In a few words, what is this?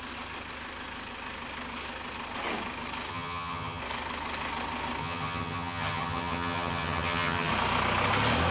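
truck engine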